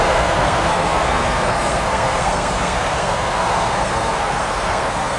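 Steady rushing of a small stream's water running over gravel.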